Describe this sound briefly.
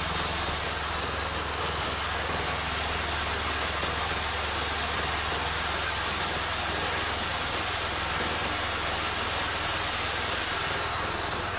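Small Chinese petrol engine driving a hammer-mill chopper-grinder that is milling dried corn kernels into meal: a steady engine hum under a loud rushing hiss from the grinding. The engine's pitch shifts slightly a few times as the load changes.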